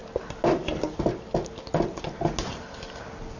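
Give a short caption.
A spoon knocking and scraping against a mixing bowl while stirring thick brownie batter by hand: irregular clacks.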